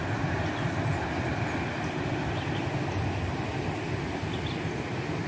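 Steady rushing of a shallow river running over rocks, with a thin high steady whine throughout and a few faint, short high chirps.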